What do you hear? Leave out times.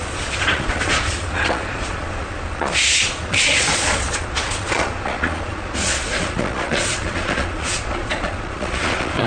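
Hands working over a flat-pack particleboard desk.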